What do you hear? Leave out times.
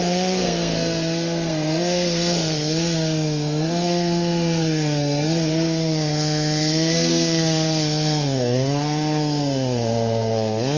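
Small engine running steadily at high speed.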